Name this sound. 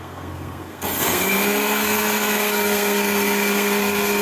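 mixer grinder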